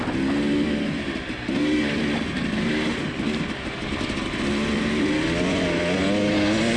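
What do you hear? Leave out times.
Husqvarna TE300i's 300 cc two-stroke engine running hard under riding load in deep sand, its pitch rising and falling as the throttle is worked.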